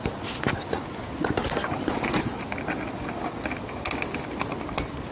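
Scattered plastic clicks and knocks from a trail camera being handled: buttons pressed, then its case shut and set against a tree trunk. A few sharp clicks in the second half are the loudest.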